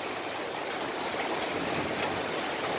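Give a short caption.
Hail and heavy rain pelting corrugated metal roof sheets: a dense, steady hiss of rain scattered with sharp clicks of hailstones striking the metal.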